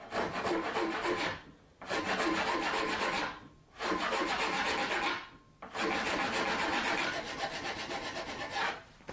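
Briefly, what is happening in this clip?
Flat metal file rasping back and forth across the wooden tip of a yew recurve bow, truing up a sawn bevel for a horn tip overlay.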